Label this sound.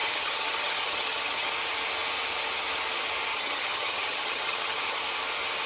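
power tool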